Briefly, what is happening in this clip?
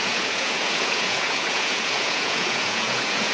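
Shallow, fast-flowing river water rushing steadily, an even hiss of running water with no breaks.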